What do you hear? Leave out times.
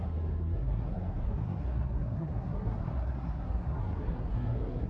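Steady rumble of a moving vehicle's road and engine noise, with wind buffeting the microphone.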